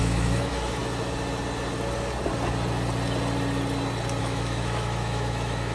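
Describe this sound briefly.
Heavy diesel engine of a Liebherr R940 excavator running steadily.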